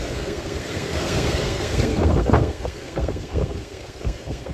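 Storm wind gusting through the trees, a loud rushing hiss that eases after about two seconds into uneven gusts, with the wind buffeting the phone's microphone.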